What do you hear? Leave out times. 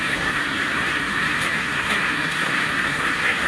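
Steady wind blowing across open snow, an even rushing noise with a few faint clicks.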